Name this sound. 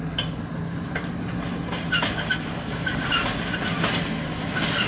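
tractor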